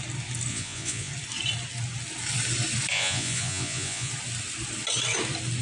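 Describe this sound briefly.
Whole fish frying in oil in a hinged double-sided pan, with a steady sizzle.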